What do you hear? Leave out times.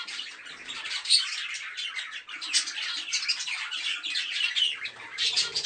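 Budgerigars chattering and chirping: a continuous stream of overlapping calls.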